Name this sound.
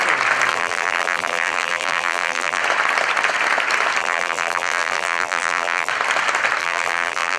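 applause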